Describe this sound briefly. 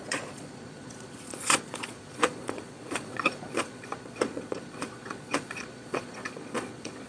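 Close-miked chewing: a person biting and chewing crunchy raw greens and fried fish.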